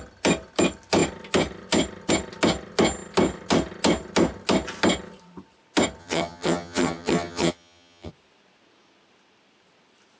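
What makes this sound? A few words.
hammer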